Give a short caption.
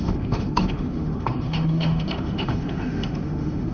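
Small clicks and taps of a soldering iron and tweezers working on LED leads at a workbench, over a steady low background hum.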